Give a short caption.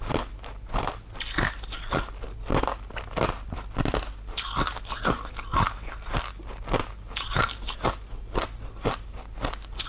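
Thin hollow ice crunching close up as it is bitten and chewed, with many quick, irregular sharp cracks and snaps, some much louder than the rest.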